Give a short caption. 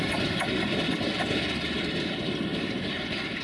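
Class 060-DA (LDE2100) Sulzer diesel-electric locomotive running away from the listener, its engine drone fading steadily.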